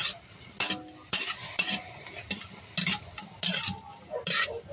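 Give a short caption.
Sliced bitter melon (ampalaya) hitting hot oil in a wok with frying onion and garlic.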